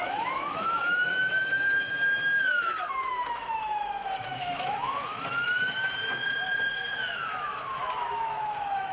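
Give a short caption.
Police vehicle siren wailing: its pitch climbs, holds high.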